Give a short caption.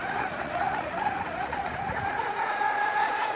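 Aquacraft 2030 electric motor of a PLTD mono RC racing boat whining at high speed. The whine is steady and high-pitched, and its pitch dips and rises now and then as the boat runs laps.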